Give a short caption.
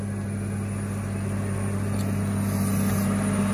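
CAT 938G wheel loader's diesel engine running steadily, growing louder throughout as the machine drives up close.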